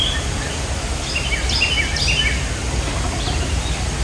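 Small birds chirping, a quick run of short, high notes in the first half and a few more near the end, over a steady low rumble of outdoor background noise.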